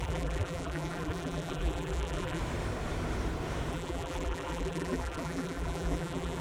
Soundscapes > Urban
The distant, monotonous humming of wind turbines on a cold day, near Vitteaux. Far away a tractor. 2 x EM272 mics